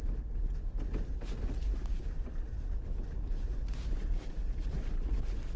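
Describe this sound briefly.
Steady low road rumble from a moving vehicle, with wind buffeting the microphone throughout.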